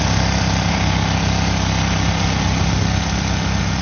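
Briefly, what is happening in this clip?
Motor-driven grain mill running steadily with a loud, even drone and grinding noise as it crushes finger millet into flour.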